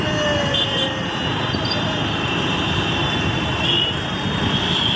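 Steady road and traffic noise heard while riding along a busy street, with the voices of people in the street mixed in.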